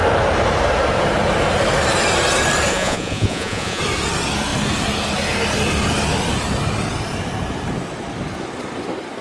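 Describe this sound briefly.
Airbus A320 jet engines at takeoff power during the takeoff roll: a loud, steady roar.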